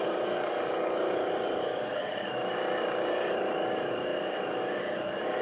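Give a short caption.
Milling machine spindle running steadily with a drill bit in a drill chuck, drilling holes in a metal plate.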